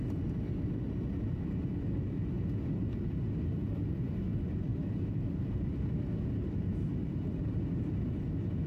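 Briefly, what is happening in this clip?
Steady cabin noise of a Boeing 737-800 during descent on approach, heard from a window seat near the wing: a loud, even rumble of the CFM56-7B engines and airflow.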